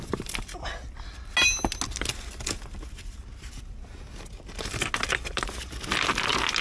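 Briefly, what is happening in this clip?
Loose limestone rocks clinking and knocking against each other as they are pried with a steel bar and pulled out by hand: a long uneven series of sharp clicks, some ringing briefly.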